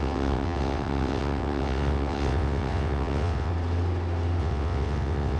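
Old fire truck's engine droning steadily as it drives, with a rushing noise of wind and tyres over it. The low hum grows a little louder about two and a half seconds in.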